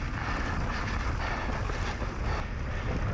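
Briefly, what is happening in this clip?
Heavy wind noise buffeting the microphone of a camera on a mountain bike descending at about 40 km/h, with steady rumble and rattling from the bike running over rough ground.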